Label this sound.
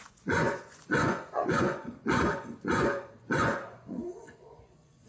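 dog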